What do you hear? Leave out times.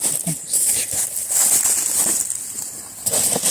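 Irregular rustling and crunching as a wheelbarrow is pushed and stepped over dry straw mulch, ending with a gloved hand digging into a load of wood-chip compost.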